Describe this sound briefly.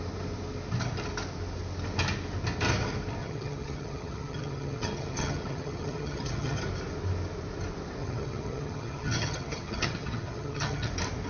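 Hitachi hydraulic excavator's diesel engine running steadily while the bucket digs soil, with repeated clanks and knocks from the bucket and boom linkage.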